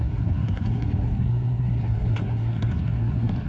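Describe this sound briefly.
Kubota U17 mini excavator's diesel engine running steadily while the boom and bucket are worked.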